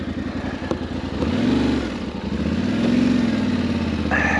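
Yamaha Ténéré 700 World Raid's parallel-twin engine pulling away on a dirt track, revving up, easing off and revving up again before settling into a steady pull.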